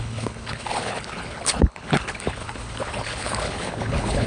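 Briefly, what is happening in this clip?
Shallow floodwater trickling and sloshing around a hand clearing debris from a blocked street drain.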